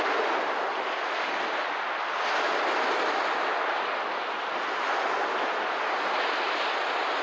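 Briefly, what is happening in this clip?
Small waves washing onto a lakeshore in a steady hiss.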